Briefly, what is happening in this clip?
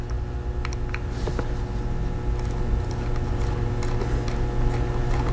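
Light clicks and scrapes of a #0 magnetic-tip Phillips screwdriver turning out the small screws that hold a 2.5-inch laptop hard drive in its drive caddy.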